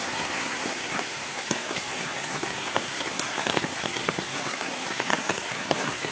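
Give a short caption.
Heavy rain pouring steadily on a road and foliage, a dense hiss full of small drop splats.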